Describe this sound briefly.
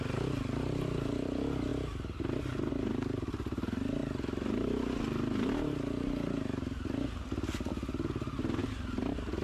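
Off-road trail motorcycle engine revving up and down again and again as the bike is ridden, with some clatter.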